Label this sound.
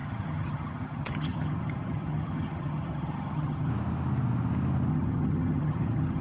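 baseball bat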